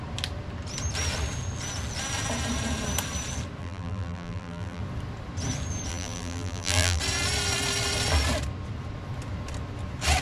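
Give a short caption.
Cordless driver run in several short bursts, each a motor whine with a buzz, tightening the worm-drive screw of a hose clamp around a freshly glued segmented wooden ring.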